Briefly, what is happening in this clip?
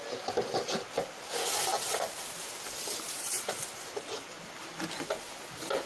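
Irregular light knocks and taps.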